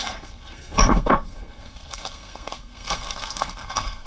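Kitchen dishes and cookware being handled: two sharp clinks about a second in, the loudest sounds, amid rustling.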